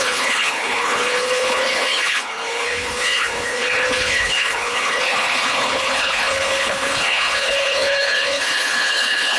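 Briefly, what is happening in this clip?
Electric hand planer running without a break, its motor whine dipping and recovering in pitch over and over as the blade shaves the wood.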